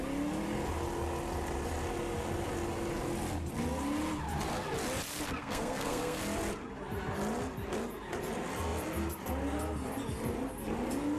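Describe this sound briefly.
Pontiac G8 sedan doing donuts: the engine revs up and down again and again while the spinning tires squeal and skid.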